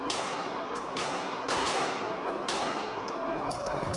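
A handgun fired about five times in quick, uneven succession, each sharp shot echoing off the walls of an indoor shooting range.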